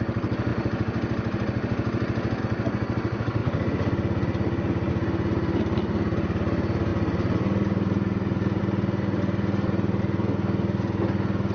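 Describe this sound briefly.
Yamaha G2 golf cart's small engine running steadily.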